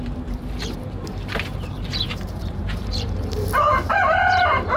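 A rooster crowing once, starting about four seconds in: a long call in several parts that ends on a falling note. A few faint short chirps come before it.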